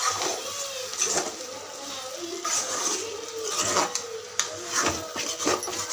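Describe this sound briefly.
Wooden spatula stirring and scraping a thick chicken liver masala around an aluminium kadai, with irregular scrapes and knocks against the pan.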